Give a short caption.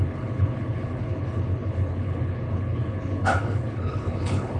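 U.S. Elevator hydraulic elevator car riding down with a steady low hum.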